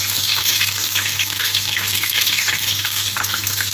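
Tempura-battered prawn shallow-frying in hot oil in a frying pan: a steady, crackling sizzle of many small pops.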